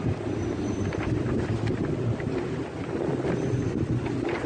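Wind buffeting the phone's microphone as a steady, uneven low rumble, with scattered light clicks.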